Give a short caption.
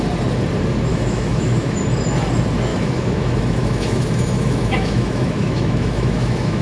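Steady low mechanical rumble with a constant hum. A few faint short squeaks and clicks come through it now and then.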